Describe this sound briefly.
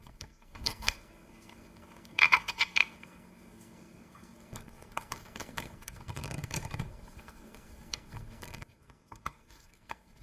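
Scattered clicks, taps and scrapes of small hand tools working on the plastic housing and rusty brush holders of a Bosch PBS 75 belt sander.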